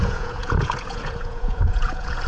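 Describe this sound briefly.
Water splashing and sloshing against the stern of a small boat.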